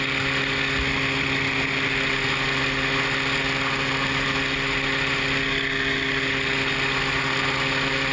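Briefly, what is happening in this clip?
Paramotor engine running at a steady throttle, an even engine note over a constant hiss.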